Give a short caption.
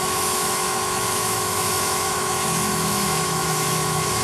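Gravity-feed spray gun hissing steadily as it sprays clear coat, over a steady whine from the air supply.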